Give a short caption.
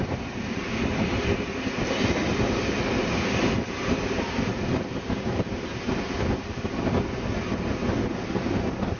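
Heritage passenger train running on the rails, heard from an open carriage window: a steady wheel-and-rail rumble with clickety-clack over the rail joints.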